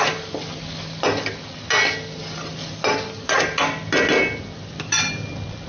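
Stirring cubed raw banana curry in a metal pan: the utensil scrapes through the thick masala and knocks against the pan about nine times at uneven intervals, some knocks ringing briefly, over a low steady hum.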